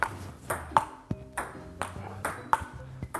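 Table tennis rally: the ball clicking back and forth off the paddles and the table, about ten quick, evenly spaced strikes.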